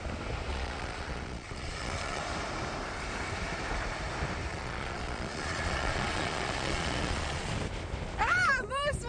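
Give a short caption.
Ocean surf breaking and washing up a sandy beach.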